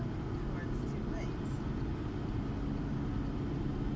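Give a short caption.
Steady engine drone and road noise of a VW Winnebago Rialta motorhome cruising at highway speed, heard from inside the cab. Short high chirps or squeaks come through now and then.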